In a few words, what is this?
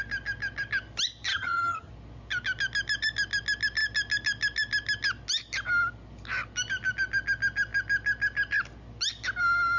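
cockatiel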